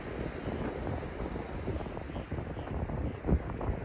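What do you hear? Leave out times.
Small ocean waves breaking and washing up over flat wet sand, a steady rushing fizz of surf, with wind buffeting the microphone.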